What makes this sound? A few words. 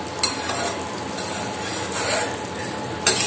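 spoon stirring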